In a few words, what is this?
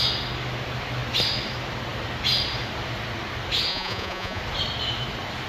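animal call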